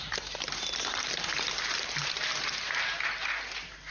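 Audience applauding at a live concert: a dense patter of clapping that dies away near the end.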